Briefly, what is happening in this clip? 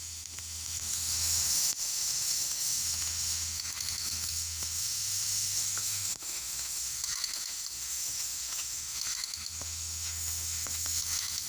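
Sago grubs (palm weevil larvae) sizzling as they fry in oil in an iron wok.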